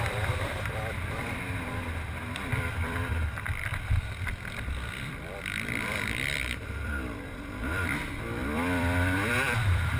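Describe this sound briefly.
Yamaha YZ250 two-stroke motocross engine revving hard and dropping off again and again as the bike is raced round the dirt track, its pitch sweeping up and down with each throttle blip and gear change, heard close up from a helmet-mounted camera.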